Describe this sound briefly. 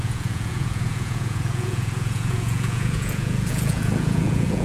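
Motorcycle engine pulling a Cambodian tuk-tuk carriage, heard from the passenger seat: a steady low engine hum with road noise.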